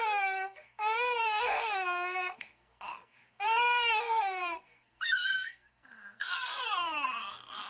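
A baby letting out a series of loud, high-pitched wailing cries, about five of them with a wavering pitch, the last one longer and sliding down into fretful crying. It is a baby turning from laughing to sulky, grumpy crying.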